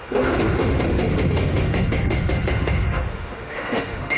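Demolition machinery breaking up a parkade: a sudden run of rapid knocking and crunching, about five blows a second over a heavy engine rumble, starting about a third of a second in and lasting about three seconds, then easing off with a few more knocks near the end.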